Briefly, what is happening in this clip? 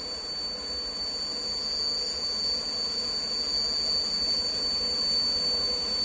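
PKP class EP07 electric locomotive hauling an Intercity passenger train on its approach into the station, its rumble on the rails growing louder.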